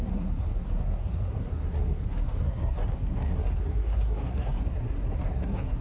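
Steady low rumble inside a Toyota car's cabin while it drives through rain and floodwater, with faint scattered ticks of rain on the car.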